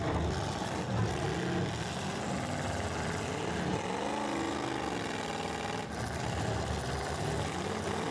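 Several demolition-derby cars' engines running hard together, the pitch sweeping up and back down around the middle as they rev while pushing against each other.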